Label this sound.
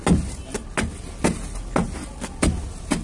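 dirt chipping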